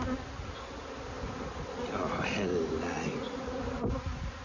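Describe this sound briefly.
Honeybees buzzing steadily around an open hive, with a few sharp clicks and knocks as a metal hive tool prises the wooden frames apart.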